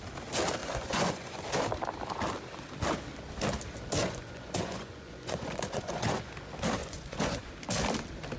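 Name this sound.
footsteps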